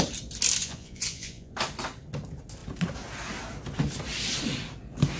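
Utility knife slitting the packing tape on a large cardboard box, a scratchy cutting sound, while the box scrapes and knocks on a wooden tabletop as it is turned. The sharpest knocks come about half a second in and twice near the end.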